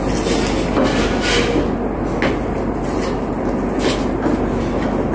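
A few soft knocks and scrapes of a steel bowl against a pan as chocolate melts in it on an electric hot plate, over a steady low hum.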